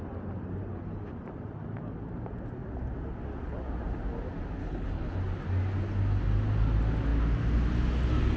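City street traffic: a steady hum of vehicles, with a low engine rumble building over the last few seconds as a vehicle draws near.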